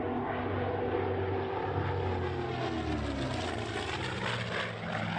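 Propeller-driven aircraft flying past, its engine note dropping in pitch as it goes by about halfway through.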